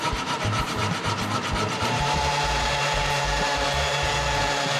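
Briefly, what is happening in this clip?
Small rotary tool with an abrasive wheel running against a threaded metal fitting.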